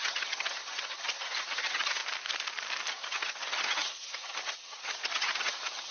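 Steady crackling, hissing wash like rain, from lake water lapping and splashing against a concrete breakwater. A faint high whistle comes in near the end.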